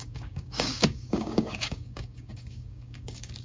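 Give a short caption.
Football trading cards being slid into thin plastic penny sleeves and laid on a table: soft rustling and crinkling of the plastic, broken by a few sharp clicks.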